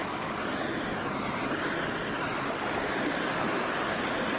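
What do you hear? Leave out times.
Small waves washing and breaking on a sandy beach at high tide, a steady wash of surf.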